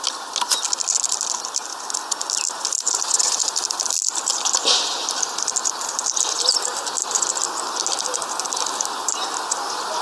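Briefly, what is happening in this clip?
Hawfinch and a smaller finch pecking and cracking seeds at a feeder.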